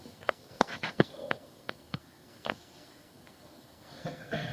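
Snooker balls clicking together: a run of about a dozen sharp, separate clicks over the first three seconds.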